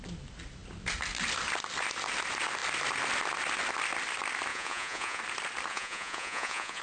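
Cinema audience applauding, the clapping breaking out about half a second in and continuing steadily.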